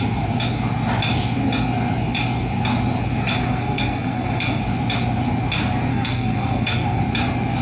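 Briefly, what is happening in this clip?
Harbor Breeze Aristocrat ceiling fan running.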